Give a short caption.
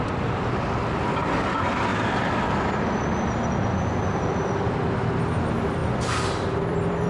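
City street traffic: a steady rumble of engines idling and pulling away, with engine pitch rising and falling.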